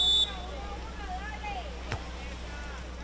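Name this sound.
whistle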